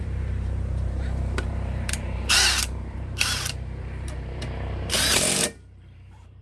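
Nissan Qashqai windscreen wiper motor and newly fitted wiper linkage running as the wipers are tested after adjustment: a steady mechanical hum with three louder bursts as the blades sweep. It stops suddenly about five and a half seconds in.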